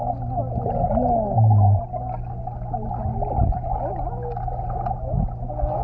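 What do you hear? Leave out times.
Sound heard underwater in a swimming pool: a steady low hum under a dense warbling of squeaky tones, with a few muffled knocks and bubbling.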